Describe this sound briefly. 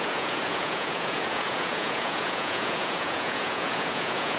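Steady rain falling, an even, dense hiss of many drops.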